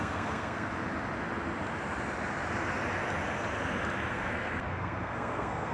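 Steady outdoor noise of city traffic, an even rushing hiss with no distinct events; the hiss loses some of its top end about four and a half seconds in.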